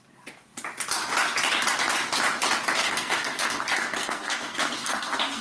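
A small audience applauding, with many hands clapping. It starts about a second in and keeps going steadily.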